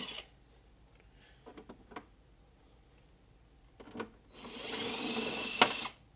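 DeWalt 20-volt cordless driver with a socket bit spinning nuts off a console latch hook, in three short runs: one right at the start, one about four and a half seconds in and a last one near the end.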